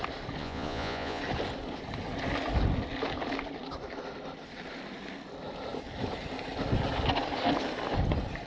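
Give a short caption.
A hardtail mountain bike (BMC Twostroke AL 2) riding a dirt singletrack: tyres rolling and the bike clattering over bumps and roots in frequent short knocks, with wind rushing over the microphone.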